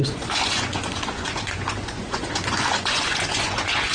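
Plastic packaging crinkling in short, irregular crackles as a small wrapped item is unwrapped by hand.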